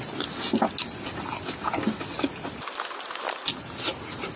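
Close-miked chewing of fried silkworm pupae and rice: soft wet mouth sounds with a few short, sharp crunchy clicks.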